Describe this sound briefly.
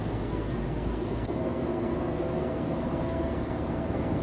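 Steady road and engine noise inside a moving car's cabin at highway speed, with a faint low hum.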